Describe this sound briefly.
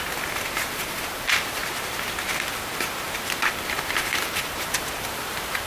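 Playing cards being thumbed through in the hand.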